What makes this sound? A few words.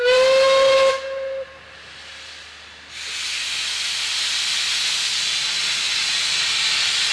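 steam locomotive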